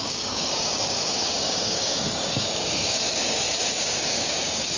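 Gravity-feed paint spray gun on compressed air, spraying a coat of paint with a steady hiss.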